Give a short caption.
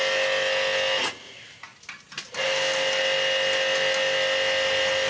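Pressure washer running with a steady, many-toned hum.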